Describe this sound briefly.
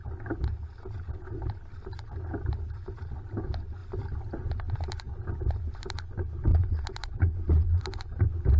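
Single outrigger canoe (va'a) being paddled at a steady pace: rhythmic paddle strokes splashing in the water over a constant low rumble of water on the hull.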